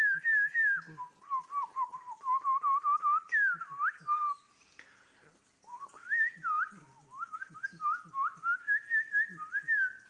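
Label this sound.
whistling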